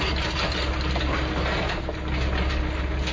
11.10.2008 11:00
planierraupe zerkleinert steine zwischen den gleisen
construction set, caterpillar crunching flagging between tracks.
Berlin, 11 October 2008, 11:00